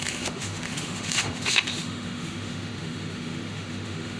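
A steady low machine hum, like a motor or engine running at idle, with a few brief noises in the first two seconds, the loudest about one and a half seconds in.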